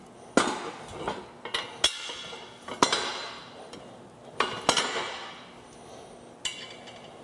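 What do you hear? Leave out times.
Steel snow-plow frame parts, bolts and nuts clinking and knocking together as they are handled and fitted by hand: scattered sharp metallic clinks and knocks at uneven intervals.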